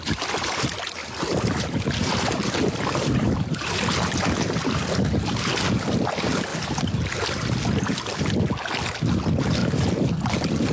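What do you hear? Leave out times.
Wind buffeting the microphone in uneven gusts, with water splashing against the hull of a small inflatable boat.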